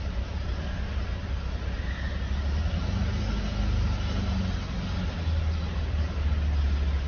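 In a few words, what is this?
van engine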